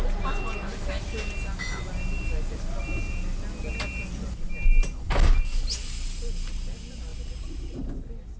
cologne, main station, in the train before leaving
recorded june 6, 2008. - project: "hasenbrot - a private sound diary"